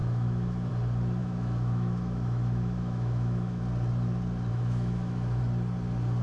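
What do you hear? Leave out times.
Heat pump outdoor unit running in heat mode: the compressor's steady low hum with the condenser fan, holding an even level, with a couple of faint brief ticks.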